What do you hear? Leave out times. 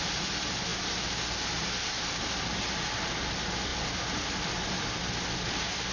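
Heavy rain falling steadily on a car's roof and windscreen, heard from inside the cabin, over a low steady engine and road hum.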